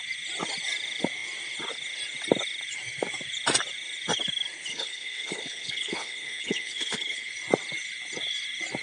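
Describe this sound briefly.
Night chorus of crickets and other insects.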